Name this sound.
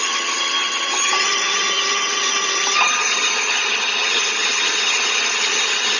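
electric motor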